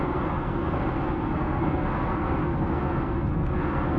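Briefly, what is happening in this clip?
Steady road and engine noise of a car driving at highway speed, heard from inside the cabin.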